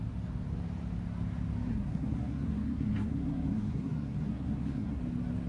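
A car engine idling steadily, with a low, even drone.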